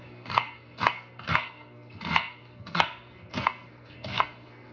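Chef's knife slicing through a peeled onion and striking a wooden cutting board: about eight crisp crunching cuts roughly half a second apart, stopping shortly before the end.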